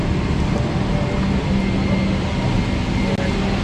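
Steady cabin noise inside a parked Boeing 777-300ER: air-conditioning rush over a low, even hum.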